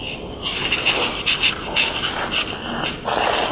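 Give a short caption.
Irregular scraping and rasping of something being handled close by.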